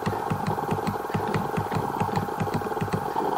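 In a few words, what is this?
background noise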